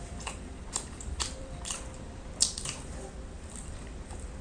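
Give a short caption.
Close-up eating sounds of a mouthful of rice and curry being chewed, with many sharp, wet mouth clicks and smacks.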